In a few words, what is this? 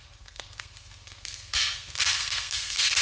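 chainsaw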